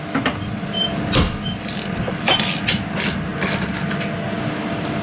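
Hand socket ratchet working a 19 mm nut loose: a scattered series of sharp ratchet clicks as the handle is swung back and forth.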